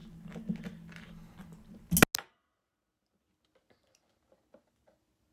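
Dungeness crab shell being pried and cracked by hand: a run of small clicks and cracks, then one loud crack about two seconds in. After that only a few faint clicks remain.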